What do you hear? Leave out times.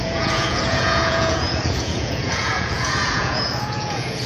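Busy street ambience: crowd chatter and voices over a steady low rumble, with brief bird chirps.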